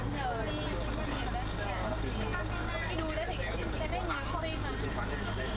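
Steady low rumble of a moving bus, heard from inside the cabin, under continuous chatter from the passengers.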